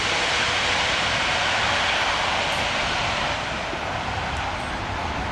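Jet engine noise from an Airbus A380's four engines with the airliner on the runway: a steady rushing noise that drops a little about three and a half seconds in.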